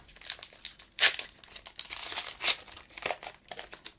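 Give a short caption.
Crinkly card packaging rustled by hand in quick, irregular crinkles while hockey cards from an opened pack are sorted.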